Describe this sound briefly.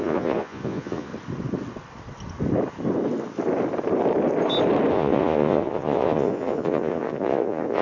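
Wind noise on the camera microphone, steady and fluctuating throughout, over indistinct distant shouts from players and spectators on an open soccer field.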